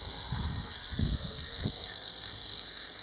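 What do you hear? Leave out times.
Savi's warbler singing.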